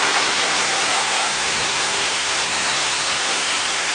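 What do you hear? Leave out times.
Steady, even background hiss with no distinct sound events.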